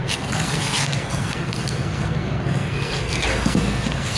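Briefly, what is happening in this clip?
A small blade scraping and slitting through packing tape and cardboard on a parcel, in irregular scratching strokes, with the rustle and a few sharp knocks of the box being handled and turned.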